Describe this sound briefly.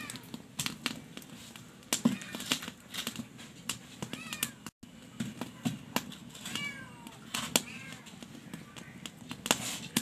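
A cat meowing a few times over scattered clicks and knocks as stones and a metal wok are set on a small fire stove.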